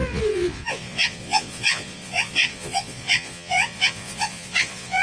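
Border collie yipping excitedly: a drawn-out falling whine, then a quick run of short, high, rising yelps, about two to three a second.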